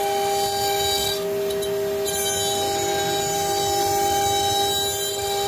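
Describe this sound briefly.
CNC router carving wood.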